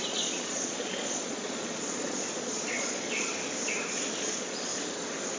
Parque da Cantareira - Núcleo do Engordador - Trilha do Macucu - i
register of activity
19 December 2016, 13:05